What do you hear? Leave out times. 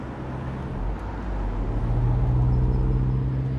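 Road traffic at a city street junction: vehicle engines running and pulling away under a steady wash of traffic noise.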